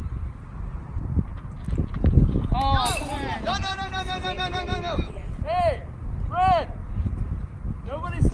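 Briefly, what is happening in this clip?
High-pitched voices shouting short calls across a ball field.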